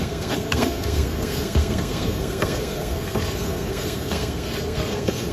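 Chili and dried-shrimp sambal frying with a steady sizzle while a spatula stirs it around the pan, giving scattered light scrapes and taps.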